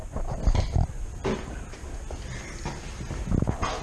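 Footsteps thudding on old wooden floorboards strewn with plaster debris: a few heavy steps in the first second and two more near the end.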